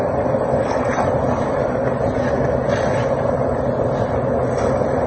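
Engine-driven portable concrete mixer running steadily, its drum turning. A couple of knocks and scrapes from shovels and buckets about a second and three seconds in.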